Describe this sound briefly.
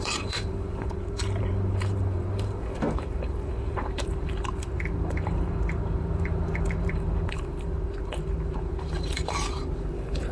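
A person chewing a mouthful of salmon larb and rice.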